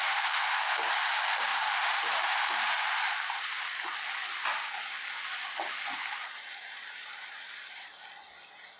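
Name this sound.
frying food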